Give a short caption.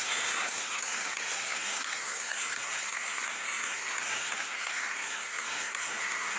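Congregation applauding.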